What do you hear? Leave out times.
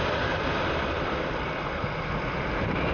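Two Shinkansen bullet trains passing at speed: the pink-and-white Hello Kitty 500 series rushes by.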